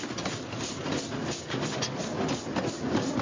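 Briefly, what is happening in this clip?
A 15-inch gauge miniature steam locomotive running along the line, heard from the coach behind it: a rapid, regular beat and steam hissing over the steady rumble of wheels on rail.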